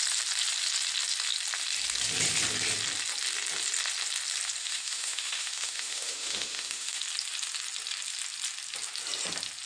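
Rava-coated fish steaks shallow-frying in oil on a flat tava: a steady sizzle full of small crackles, easing slightly toward the end. A brief low rumble about two and a half seconds in.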